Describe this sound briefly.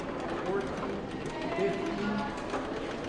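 Indistinct chatter of several people in a large, echoing hall, with scattered metallic clinks and knocks.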